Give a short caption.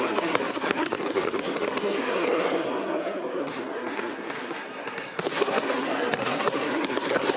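A cake firework fires a dense, continuous barrage of rapid bangs and crackling.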